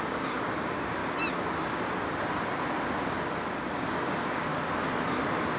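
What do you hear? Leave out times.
Steady outdoor rumble of an industrial area beside a rail yard.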